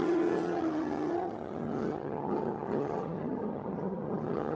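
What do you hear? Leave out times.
Pro 2 off-road race trucks' V8 engines revving hard while drifting, the pitch climbing and dropping over and over, with tyre squeal.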